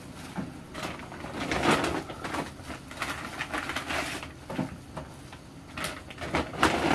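Plastic food packaging crinkling and rustling in irregular bursts as a packet is handled, after a sharp click at the very start.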